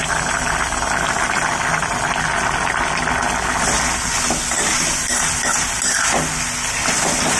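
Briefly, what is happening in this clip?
Smoked pork curry bubbling and sizzling in a pan as its liquid cooks down.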